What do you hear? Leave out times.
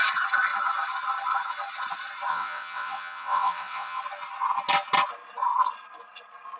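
Tabletop roulette wheel spun by hand, its ball sent around the bowl.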